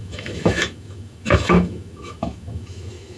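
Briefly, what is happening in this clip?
A few sharp knocks and clatter of wooden box and hardware being handled.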